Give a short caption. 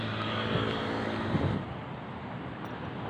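Steady road and wind noise from a moving bicycle.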